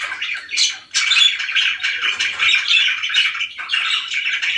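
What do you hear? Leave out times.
A small flock of pet budgerigars chattering without a break, with frequent short, sharp chirps and squawks over the top.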